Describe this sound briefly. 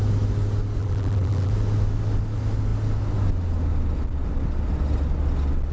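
Car engine and road noise heard loudly from inside the cabin while driving: a heavy low drone that rises in pitch as the car pulls away.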